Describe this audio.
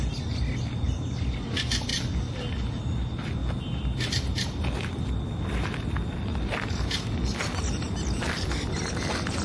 Moscow garden ambience
Lilac garden in Sokolniki Park in Moscow. people walk, bicycles pass, birds communicate, lilac blooms. May 2015.
ZOOM H2n